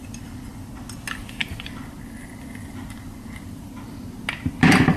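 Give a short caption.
Limes pressed in a hand-held metal lime squeezer: squelching, with juice dripping into a plastic bowl. Two sharp knocks.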